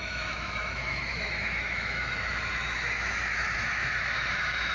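Model freight train running along the track behind three diesel locomotives, a steady running noise that grows louder as the locomotives come closer.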